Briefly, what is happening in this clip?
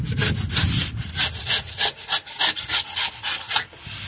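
Rhythmic scraping strokes of a hand tool worked back and forth against the underside of a van's rocker panel.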